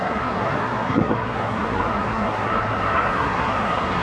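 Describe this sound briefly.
Tugboat's diesel engine running steadily as it pushes a barge, a low hum under a steady wash of outdoor noise.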